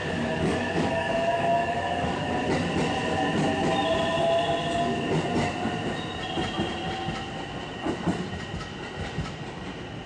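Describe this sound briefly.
Kuroshio limited express electric train pulling out of the station and accelerating away.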